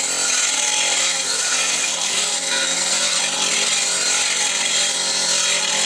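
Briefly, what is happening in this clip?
Electric bench grinder running, its stone wheel grinding the steel bevel of a flat woodcarving chisel with a steady hissing rasp.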